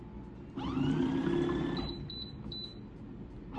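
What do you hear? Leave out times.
Small portable washing machine starting up: its motor spins up in short runs with a rising whine.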